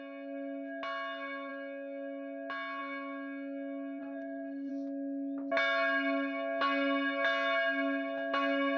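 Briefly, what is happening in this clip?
Large church bell rung by a rope, its hum sounding throughout. It gives a few lighter, spaced strokes.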